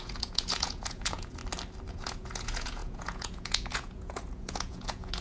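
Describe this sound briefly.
Fingers opening a small plastic toy capsule and handling the tiny plastic charm inside.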